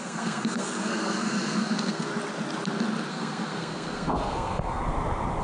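Seawater sloshing and lapping inside a sea cave around a kayak, with a couple of sharp knocks about half a second in. A low rumble sets in about three and a half seconds in.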